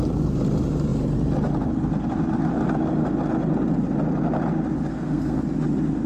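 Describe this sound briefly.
Engine of a Husky motorized towing unit (motor-dog) running steadily while it tows over snow.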